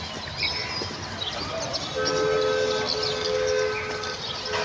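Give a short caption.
A horn sounds several long, steady blasts.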